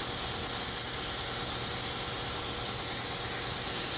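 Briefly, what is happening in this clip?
Air spray gun hissing as it sprays thinned white pre-catalyzed lacquer, with fan and fluid choked well down for a light shading coat.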